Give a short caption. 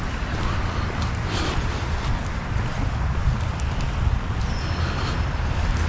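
Steady low wind rumble on the microphone of a camera carried on a walk outdoors, with several short hissing breaths from the walker.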